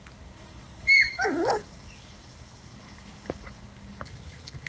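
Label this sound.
puppy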